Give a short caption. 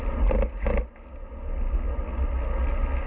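Steady road and wind rumble from a moving vehicle.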